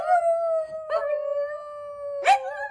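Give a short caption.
Dachshunds howling.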